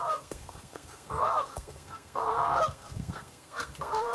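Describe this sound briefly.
Geese honking.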